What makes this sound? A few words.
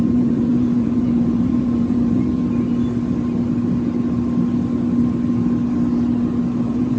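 machine hum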